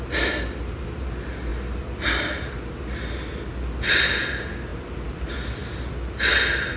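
A man breathing hard as he catches his breath between sets of exercise: a louder breath about every two seconds, with fainter ones between.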